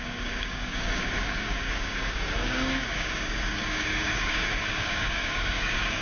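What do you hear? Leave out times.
Snowmobile engine and track running at a steady cruising speed, with wind buffeting the microphone.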